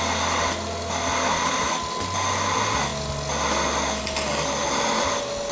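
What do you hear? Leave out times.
Drill press motor whining while a diamond core bit grinds into a water-cooled stone slice.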